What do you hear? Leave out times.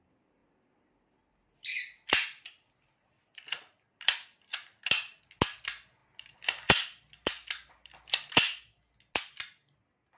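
Hands handling a Kimar pistol and its plastic case. Rustling and clicking as the case is opened comes first.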